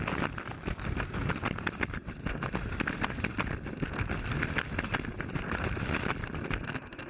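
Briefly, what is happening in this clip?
A train rolling directly over the rails close by: a loud rumble with rapid clanking and clicking of steel wheels on the rail.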